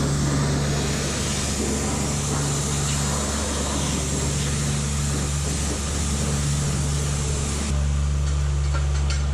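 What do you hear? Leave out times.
A car running.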